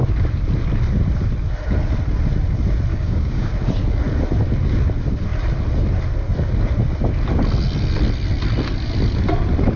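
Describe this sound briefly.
Riding wind buffeting the camera microphone over the rumble and rattle of bike tyres rolling on a dirt forest trail.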